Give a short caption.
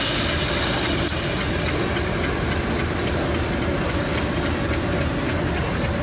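General Electric B23-7 diesel locomotives' engines running as the train rolls slowly by at close range.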